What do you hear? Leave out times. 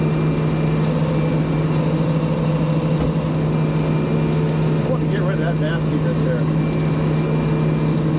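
Circular sawmill's engine running at a steady, loud drone, driving the large circular saw blade.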